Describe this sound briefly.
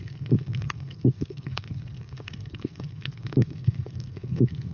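Underwater recording: scattered sharp clicks and knocks over a low, bubbly rumble of moving water.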